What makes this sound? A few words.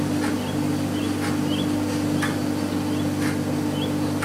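clock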